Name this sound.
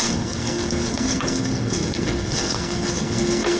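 rustling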